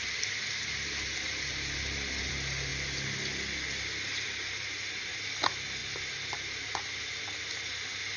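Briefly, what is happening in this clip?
Slices of overnight-marinated beef satay frying in a little oil in a pan, sizzling steadily. A few sharp pops of spattering oil come through.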